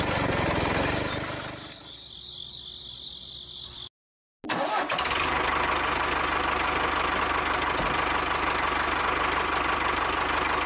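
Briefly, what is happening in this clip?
Steady engine-like running of a miniature model engine driving a small belt-driven seed oil press.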